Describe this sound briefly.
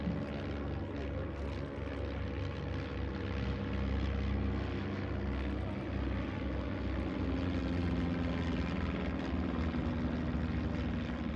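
Piston engine and propeller of a small aerobatic plane flying a display pass, a continuous drone.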